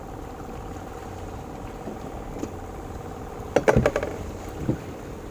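A cluster of sharp knocks and rattles on a small boat's hull about three and a half seconds in, then one more knock about a second later, as a fishing handline is handled at the boat's rail; a faint steady hum lies underneath.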